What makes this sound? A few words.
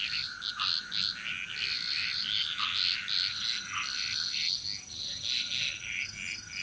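frogs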